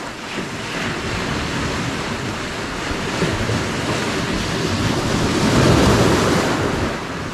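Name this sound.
sea waves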